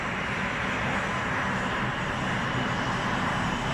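Jet aircraft engine running steadily: an even rushing noise that does not change in pitch or level.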